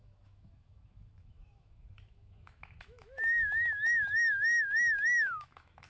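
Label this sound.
human whistle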